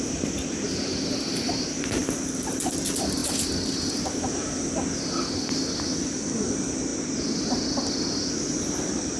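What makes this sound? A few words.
rooster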